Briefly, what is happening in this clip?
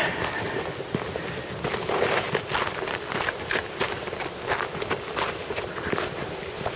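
Footsteps on a dry, stony gravel path: irregular short crunching steps as a walker moves along.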